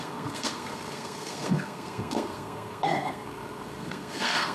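A person's short breathy and throat sounds, a few separate bursts: the loudest and sharpest about three seconds in, then a longer breathy burst near the end.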